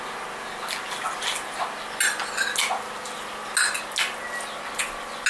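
Metal fork clinking and scraping on a plate while twirling spaghetti: a handful of sharp clinks, the loudest about three and a half seconds in and again near the end.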